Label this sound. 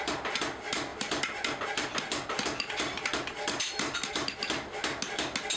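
hammer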